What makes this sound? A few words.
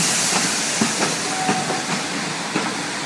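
steam train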